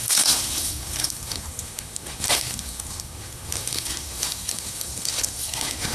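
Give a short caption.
A gloved hand scraping and scratching at dry, crumbly soil and leaf litter, in a few short, irregular scuffs.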